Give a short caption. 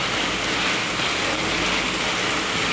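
Chopped capsicum frying in oil in a pan.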